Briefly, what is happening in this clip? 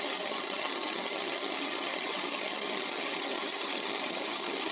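P-SB11 spirit box sweeping through radio stations, putting out a steady hiss of white-noise static.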